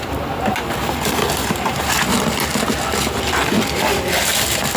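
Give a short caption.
Cardboard box and plastic wrap rustling and scraping as a hand reaches into the box and pulls out plastic-wrapped utensils.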